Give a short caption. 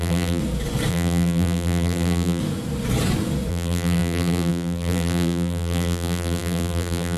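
Modified Chevrolet Opala's engine idling loudly through its exhaust, with the throttle blipped several times so the revs rise and fall.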